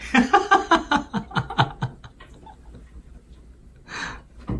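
A person laughing: a quick run of chuckles for about two seconds, followed about four seconds in by a short breathy hiss.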